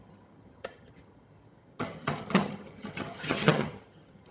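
An optical drive being handled and pushed into the metal drive bay of a computer case: a single click about a second in, then about two seconds of metal clattering, scraping and knocks.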